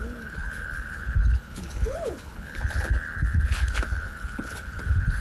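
A continuous high-pitched droning chorus of calling animals, steady throughout, with gusts of wind rumbling on the microphone.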